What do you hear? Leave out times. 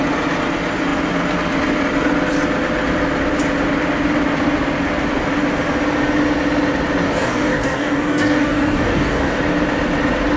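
Ikegai DA36 heavy engine lathe running: a steady mechanical hum from its drive and headstock gearing, with a few light clicks.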